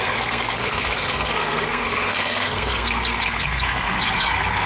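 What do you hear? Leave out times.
A motor running steadily, sounding like an engine.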